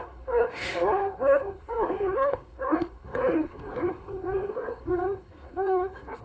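Newborn F1b miniature goldendoodle puppies squeaking and whimpering as they nurse: a continuous run of short, high rising-and-falling cries, several a second, from more than one puppy at once.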